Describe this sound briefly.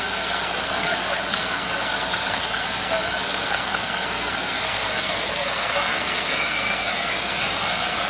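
Heavy diesel engine idling steadily, with men's voices in the background.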